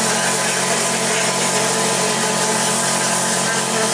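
Tornador Black pneumatic cleaning gun blasting compressed air and cleaner onto an alloy wheel: a loud, steady hiss over a steady low hum.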